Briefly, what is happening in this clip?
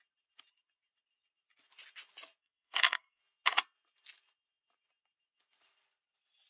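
Small handling noises: soft rustling and scattered light clicks as 5 mm LEDs are picked out of a small clear dish and their legs pushed through the holes of a circuit board.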